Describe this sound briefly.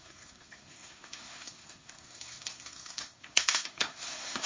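Crinkling and crackling of a rolled diamond painting canvas, with its plastic cover film and paper wrapping, being unrolled and handled.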